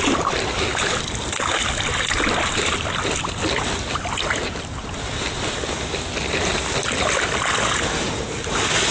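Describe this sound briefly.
Hooked trout splashing and thrashing at the water's surface close to the bank as it is played toward a landing net, with several irregular splashes.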